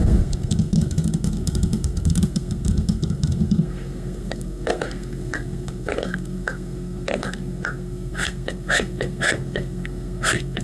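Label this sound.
tapping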